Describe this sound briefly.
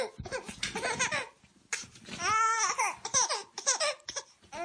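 Baby laughing hard in many short bursts of giggles and high squealing laughs, with a couple of brief pauses.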